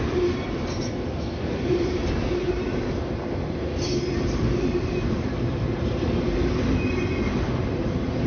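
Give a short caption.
Freight cars of a mixed manifest train rolling steadily past: a continuous rumble of steel wheels on rail, with clicks at the rail joints and thin, wavering wheel squeals that come and go.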